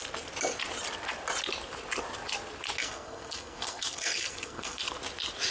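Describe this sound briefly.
A person eating close to the microphone, biting and chewing food, with many quick, irregular crunchy clicks and crackles.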